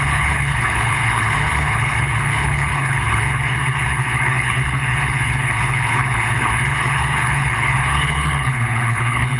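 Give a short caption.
MikroKopter Quad XL quadcopter's electric motors and propellers buzzing steadily in flight, heard close up from the onboard camera.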